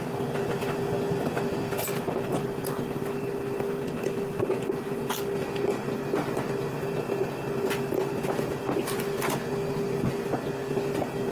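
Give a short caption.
Hand-stitching a leather scabbard: scattered sharp clicks and soft handling noises as steel needles are worked through the stitch holes and pulled with pliers. A faint steady hum runs underneath.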